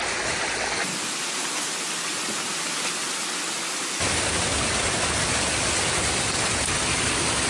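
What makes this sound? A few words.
rushing water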